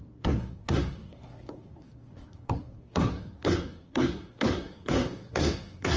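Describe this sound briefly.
Rubber mallet striking a nylon block held against the aluminum frame rail of a sliding glass door, driving the rail off the glass. Three blows, a short pause.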